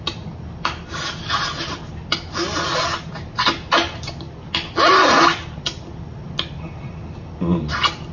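Close-miked eating sounds: lip smacking, sucking and chewing as meat is pulled off a turkey neck bone and fingers are sucked clean. There are many short sharp smacks and a few longer wet sucking sounds, the loudest about five seconds in.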